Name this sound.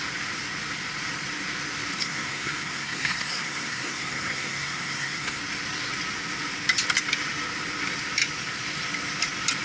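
hand tools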